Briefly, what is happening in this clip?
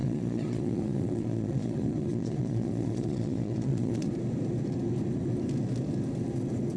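Steady cabin noise inside an Airbus A330-200 airliner in flight: an even, low rush of engine and airflow noise.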